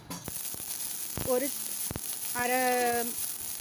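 Chopped small onions and curry leaves dropped into hot oil in a stainless steel pan. The oil starts sizzling all at once, about a third of a second in, and keeps sizzling with a few sharp pops.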